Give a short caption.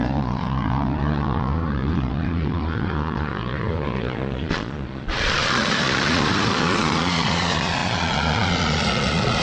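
Loud, steady roar of shipboard missile launches, the rocket exhaust noise sweeping and phasing as it goes.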